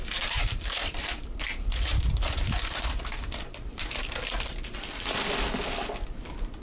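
Wrappers of Panini Contenders basketball card packs crinkling, with irregular crackles and clicks as gloved hands tear open packs and handle the cards.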